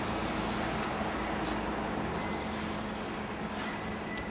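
Steady hum and rush of a standing electric locomotive, with its cooling fans and transformer running. A few short high chirps come through about a second in, again shortly after, and near the end.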